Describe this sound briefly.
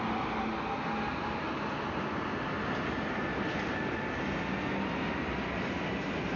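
Covered hopper cars of a long BNSF freight train rolling past, a steady clattering rumble of wheels on rail.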